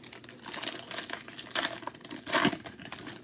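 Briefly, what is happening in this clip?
Wrapper of a trading-card pack crinkling and tearing as it is opened.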